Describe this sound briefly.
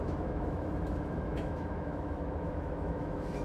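Scania Citywide city bus running, its diesel engine and drivetrain heard from inside the passenger cabin as a steady low drone with a faint whine.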